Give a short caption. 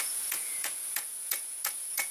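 Small hammer tapping a Maxi-ball down into the muzzle of a black-powder muzzleloading rifle.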